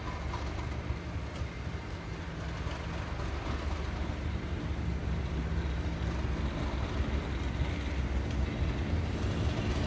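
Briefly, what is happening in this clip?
English Electric Class 37 diesel locomotive approaching at low speed, its V12 diesel engine running steadily and growing louder as it draws near.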